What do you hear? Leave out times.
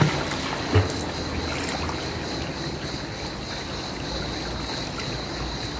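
Swimming pool water lapping and splashing as a swimmer moves away through it.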